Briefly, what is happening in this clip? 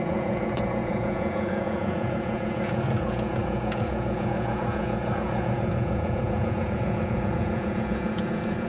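Steady mechanical hum with a low rumble, broken by a few faint clicks.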